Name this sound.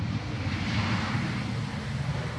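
jet airliner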